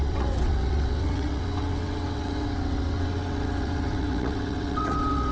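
Engine of a log splitter running steadily, with a couple of sharp knocks as the wood is worked and a short steady whine near the end.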